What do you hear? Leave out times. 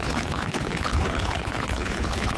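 Steady rain falling, a dense patter of small drop impacts hitting the ground and nearby surfaces.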